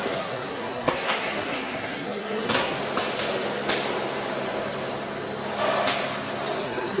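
Aluminium-tray packaging machine running with a steady hum. About six short, sharp clacks and bursts of air hiss from its pneumatic cylinders come as the trays are stacked and the turning device tips the stack over.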